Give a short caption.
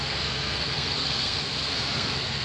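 Auto-rickshaw engine running steadily while under way, heard from inside the open cabin together with wind and road noise.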